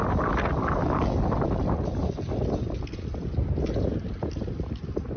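Strong wind buffeting the camera microphone: a heavy, unpitched low rumble that eases somewhat in the second half.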